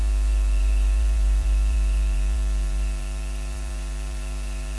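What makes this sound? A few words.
mains hum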